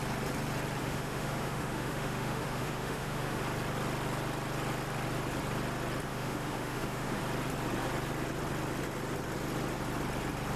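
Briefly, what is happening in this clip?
Engine running steadily on what the uploader claims is a 99% water fuel mixture.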